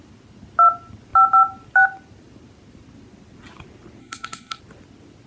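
Phone keypad touch tones as a number is dialed: four short beeps about half a second in, two of them the same digit back to back, each a pair of notes sounded together. A few faint clicks follow a couple of seconds later.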